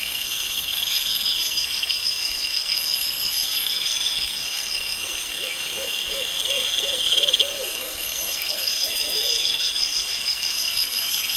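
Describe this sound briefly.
Night insect chorus of crickets trilling.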